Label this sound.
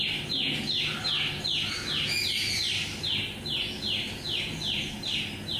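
bird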